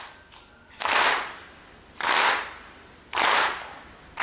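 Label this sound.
audience applause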